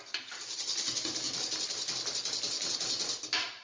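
Wire whisk beating a liquid egg, sugar and vanilla mixture against the sides of a copper bowl, in a rapid, even rhythm of scraping strokes. It starts just after the beginning and stops about half a second before the end.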